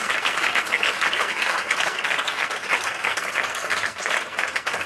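A room full of people clapping their hands in dense, steady applause.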